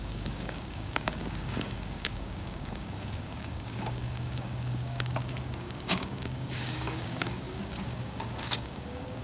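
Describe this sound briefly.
Pork head pieces sizzling and spitting on a charcoal grill over open flames, with sharp pops and clicks scattered throughout.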